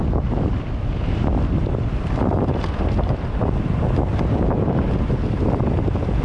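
Wind buffeting the microphone of a mountain bike's on-board camera as the bike rolls down a dirt singletrack, with tyre noise on the dirt and frequent small clicks and knocks from the bike over bumps.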